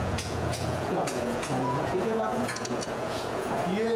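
Overlapping voices of people crowded close together, broken by several sharp clicks and light knocks.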